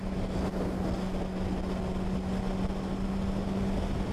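Motorcycle engine running at a steady cruising speed, holding one even drone, with wind rushing over the microphone.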